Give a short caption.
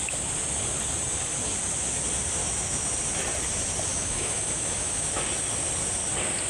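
Insects outdoors giving a steady high-pitched drone, with a few faint soft ticks here and there.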